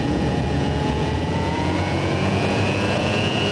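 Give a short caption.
Yamaha FJR1300 inline-four motorcycle engine under way at speed.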